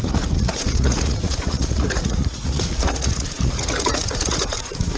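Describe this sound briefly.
Mountain bike riding fast down a loose rocky trail: the tyres crunch over stones and the bike rattles without a break.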